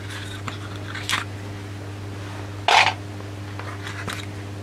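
Pins being pulled out of the building board around a balsa wing frame by hand: three short, sharp clicks, the loudest about three seconds in, with light rustling between them.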